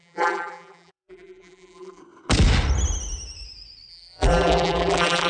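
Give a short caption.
Recorded trigger sounds played one after another: a dog barking several times.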